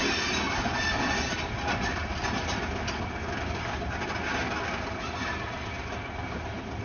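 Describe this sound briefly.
Passenger train moving slowly round a curve over pointwork: steel wheels squealing against the rails and clicking over rail joints, fading as the train draws away.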